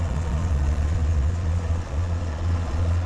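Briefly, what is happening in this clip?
Live rock concert in an arena, picked up by a phone microphone as a loud, bass-heavy, distorted rumble.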